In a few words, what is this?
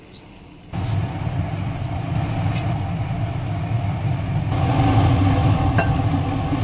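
sizzling oil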